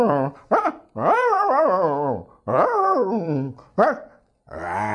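A man's voice imitating dogs: a run of dog-like calls with wavering, sliding pitch, several in a row with short breaks, the longest over a second. He is acting out two dogs courting.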